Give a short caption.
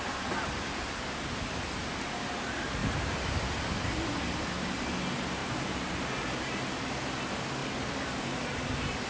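Steady hiss of recording noise and room tone.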